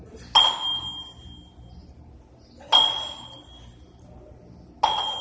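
A pair of plate-loaded dumbbells knocking together overhead at the top of each press: three sharp strikes about two seconds apart, each ringing out for about a second.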